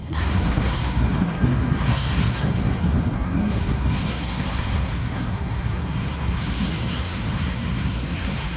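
Norfolk Southern track geometry train rolling away over the rails: a steady rumble of wheels on track, with a faint high wheel squeal as it takes the curve. The sound steps up abruptly less than half a second in.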